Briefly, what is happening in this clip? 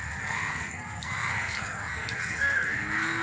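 A dense chorus of many birds calling and chattering.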